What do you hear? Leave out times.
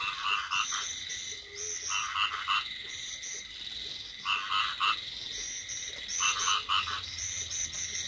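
A chorus of paddy frogs (East Asian bullfrogs) croaking.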